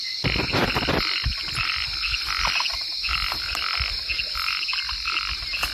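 Small frogs calling, a quick run of short croaks about three a second, over a steady high insect drone. Two sharp knocks sound about a second in.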